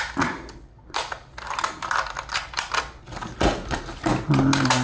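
A plastic AK magazine loader in use: 7.62×39 rifle cartridges clack and click as they are dropped into the loader and pushed down into the magazine. The clicks come in an irregular run, several a second.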